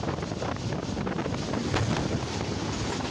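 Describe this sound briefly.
Express passenger train running at speed, heard from on board at an open door or window: a steady rush of wind and running noise with a rapid clatter of wheels over the rails, while an oncoming train passes on the next track.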